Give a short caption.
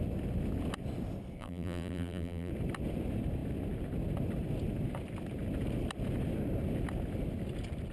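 Mountain bike riding a rocky dirt trail, heard from a handlebar-mounted camera: wind and tyre noise rushing over the microphone, with frequent sharp clicks and rattles from stones and the bike.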